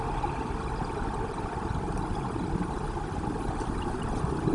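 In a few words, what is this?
background noise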